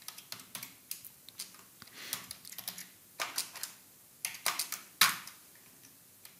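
Computer keyboard typing: faint, irregular key clicks in quick runs, stopping for the last second or so.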